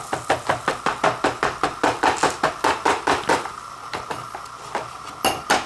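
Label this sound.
ceramic bowl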